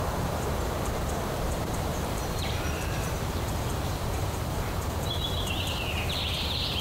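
Birds chirping in short high calls over a steady low outdoor rumble, with a busier run of chirping near the end.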